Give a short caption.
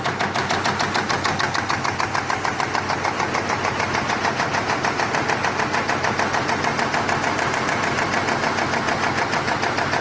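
A 45-ton automatic high-speed punching press runs continuously, stamping metal parts in a fast, even rhythm of strokes.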